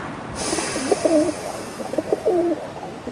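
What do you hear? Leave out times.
Rock pigeons cooing while feeding in a flock: a few faint low coos.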